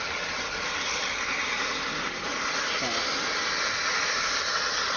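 A steady hissing noise with no clear beat or tone.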